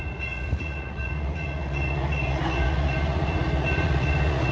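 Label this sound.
train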